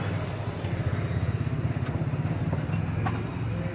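A motor engine idling steadily with a fast low throb, with a couple of faint clicks over it.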